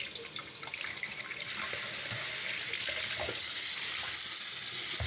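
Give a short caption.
Water running from a kitchen tap into a plastic measuring jug.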